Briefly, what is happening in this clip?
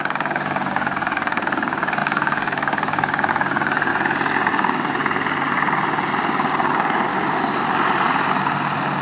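Apache attack helicopter running steadily.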